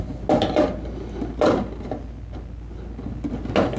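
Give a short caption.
Needle-nose pliers scraping and clicking against a metal piece inside a drilled-out lock hole in a vending machine's metal cabinet, trying to grip and twist it out: about six short, sharp metallic clicks and scrapes, spaced unevenly.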